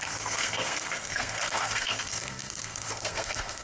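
Burning lump charcoal crackling with many small quick clicks as it is tipped out of a chimney starter into the kettle grill.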